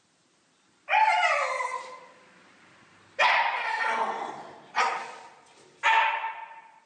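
Shiba Inu puppy barking at a cat, four sharp barks spaced a second or two apart, each fading out over about a second, while it play-bows in front of it.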